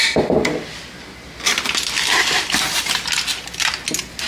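A short clatter at the start, then aluminium foil crinkling as a foil cooking pouch is handled and held open.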